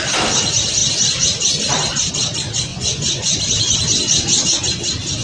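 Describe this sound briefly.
A steady chorus of fast, high-pitched chirping.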